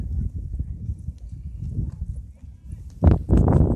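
Wind buffeting the microphone: an uneven low rumble that turns into loud, gusty blasts about three seconds in.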